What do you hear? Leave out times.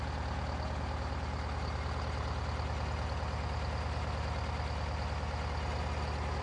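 Detroit Diesel 8V71 two-stroke V8 diesel running just after a cold start.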